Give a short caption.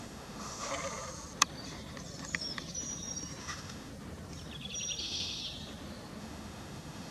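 Outdoor ambience: scattered bird chirps and short warbling calls over steady background noise.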